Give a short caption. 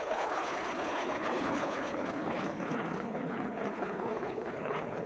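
Jet fighter's engine noise as it climbs steeply overhead, a steady rushing roar heard from the ground.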